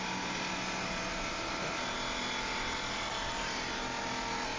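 A steady machine hum with a few thin steady tones running through it, unchanging throughout.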